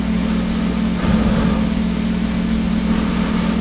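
Steady low electrical hum with an even hiss, the background noise of a computer recording setup, with a slight faint swell about a second in.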